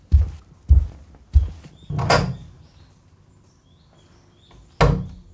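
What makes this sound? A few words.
footsteps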